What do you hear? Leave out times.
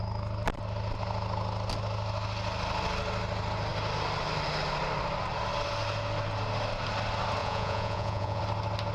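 Flatbed tow truck's engine idling steadily.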